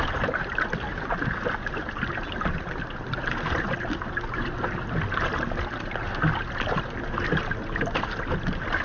Chania, Crete, underwater
another spot for my hydrophone